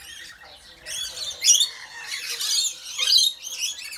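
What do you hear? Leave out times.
A flock of rainbow lorikeets screeching and chattering while feeding, harsh high-pitched calls overlapping in one burst after another.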